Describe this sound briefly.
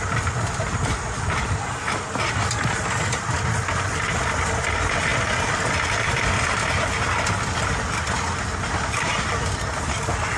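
A pedal rail bike's steel wheels rolling along old, overgrown railroad track.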